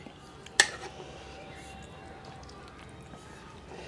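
A single sharp clink of a steel ladle against a steel plate about a second in, as mutton curry is served over rice.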